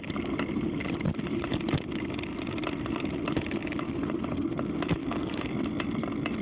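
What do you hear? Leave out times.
Mountain bike ridden along a dirt singletrack, as heard through a Garmin VIRB action camera's microphone: a steady rumble of tyres and wind with frequent sharp rattles and knocks as the bike jolts over the trail.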